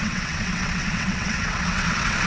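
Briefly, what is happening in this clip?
Piper PA-18-150 Super Cub floatplane's four-cylinder air-cooled engine and propeller running steadily in flight.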